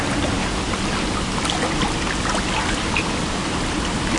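Lake water lapping gently against a rocky shore: a steady low rush with small scattered splashes and drips.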